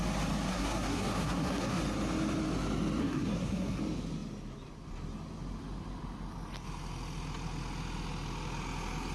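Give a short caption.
JCB 3DX Super backhoe loader's four-cylinder diesel engine running and revving up again and again as the front loader bucket digs and lifts soil.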